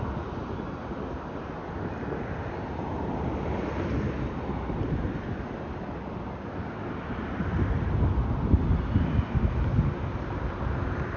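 Outdoor ambience dominated by wind buffeting the microphone: a low, rumbling rush that grows gustier in the second half.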